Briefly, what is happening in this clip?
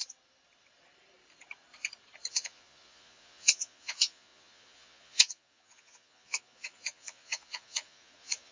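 Computer keyboard being typed on slowly and unevenly: single key clicks and short runs.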